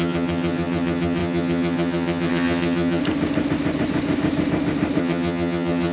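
Fishing boat's engine running steadily at low speed, a constant droning hum over a pulsing low rumble.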